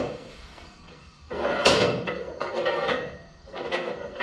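Clunks, knocks and scraping of a log being worked into place on a portable bandsaw mill's steel bed. There are several separate knocks, with a longer rattling, scraping stretch in the middle.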